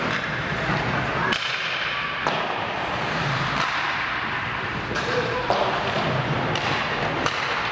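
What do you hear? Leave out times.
Youth ice hockey play in an arena: skate blades scraping on the ice and sticks clacking on the puck and ice, with sharp knocks throughout, over the murmur of spectators' voices echoing in the rink.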